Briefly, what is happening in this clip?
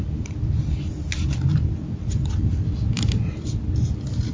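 Origami paper being creased and pinched by hand into a butterfly: scattered sharp crinkles and crackles of the paper, over a steady low hum.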